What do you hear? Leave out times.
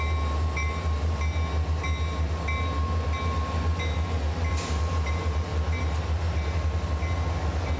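A lashup of several EMD diesel-electric freight locomotives passes at close range. Their engines give a steady deep rumble, under high whining tones with a regular rapid ticking.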